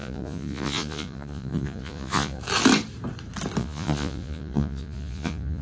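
Plastic stretch wrap crinkling and tearing and a box cutter cutting the packing tape and plastic strapping on a cardboard carton, in irregular crackling bursts with a louder tear about two and a half seconds in.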